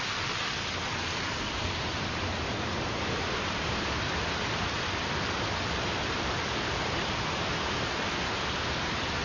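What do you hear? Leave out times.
Rushing water from a small waterfall and a stream cascading over rocks.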